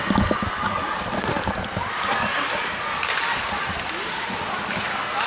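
Ice hockey rink sound: a low, steady haze of skating and crowd murmur, broken by a few sharp clicks of sticks on the puck, the clearest about a second in.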